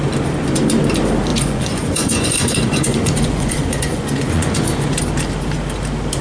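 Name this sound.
hand tools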